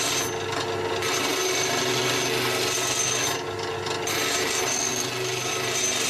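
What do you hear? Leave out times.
Bench grinder running with a steady motor hum while a steel billet is pressed against its wheel. The metal grinds in long passes, with three short breaks where the steel is lifted off the wheel.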